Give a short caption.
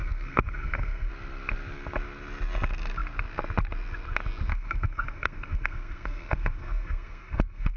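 Motocross dirt bike engine running under way.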